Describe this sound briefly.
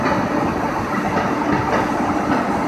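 Indian Railways WAG-9HC electric locomotive moving slowly past at close range.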